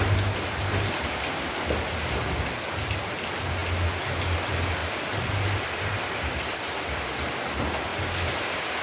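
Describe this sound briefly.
Steady heavy rain pouring onto a yard, paving and palm foliage, an even hiss.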